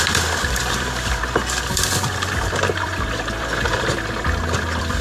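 Footsteps and rustling through dry cattails and dead brush, with a few sharp snaps and cracks in the first two seconds.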